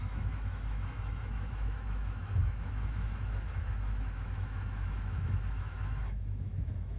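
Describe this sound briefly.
Center-console boat running across choppy open water: wind buffeting the microphone over a steady low engine rumble.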